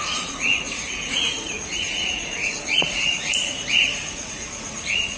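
Many small birds chirping: short, repeated calls come a few times a second, with a steady high-pitched drone behind them.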